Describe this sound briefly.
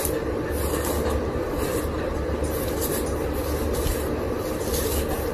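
A steady low rumble runs throughout, with faint rustling and rubbing as hair is handled.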